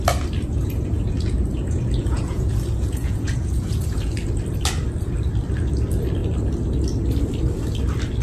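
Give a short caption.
Outdoor background noise: a steady low rumble with a few scattered faint ticks.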